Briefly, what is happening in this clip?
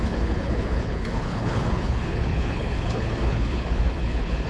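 Tokyo Metro Marunouchi Line subway train at an underground platform.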